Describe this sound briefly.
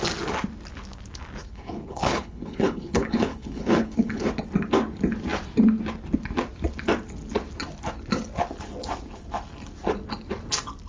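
Close-miked eating of a flaky, cream-filled croissant: crackling pastry crunch and chewing, with many small mouth clicks.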